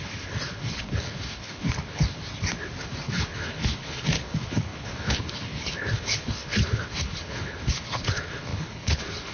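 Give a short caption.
Small knife blade shaving and scraping a split wooden stick in irregular short strokes: faint scrapes and sharp little clicks.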